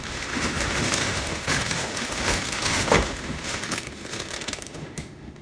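Plastic packaging crinkling and rustling as it is handled and pulled off a new appliance, dying down about five seconds in.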